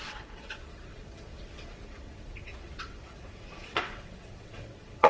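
Fries sliding out of a paper carton tipped up to the mouth, a short papery rustle, then close-up chewing with soft mouth clicks. Two sharp knocks near the end, the second louder.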